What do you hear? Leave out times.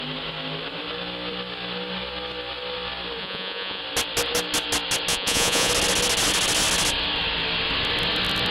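High-powered pulling vehicle's engine running hard under load on a pull, its pitch rising and falling.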